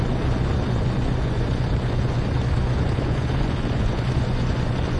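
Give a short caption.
Yuneec Typhoon Q500 quadcopter's motors and propellers running steadily in flight: a constant low hum over a rushing noise.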